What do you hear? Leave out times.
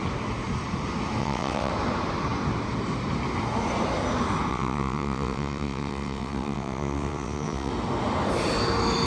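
Deutsche Bahn ICE high-speed train pulling out of a station platform, rolling past with a steady rumble and a few sharp clicks.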